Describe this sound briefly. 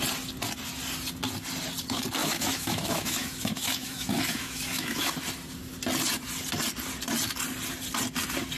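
Spatula scraping and knocking around the inside of a bucket of wet concrete mix in quick, irregular strokes, over a steady low hum.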